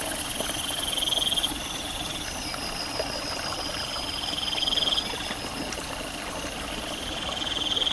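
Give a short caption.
Chorus of night insects calling over a steady hiss.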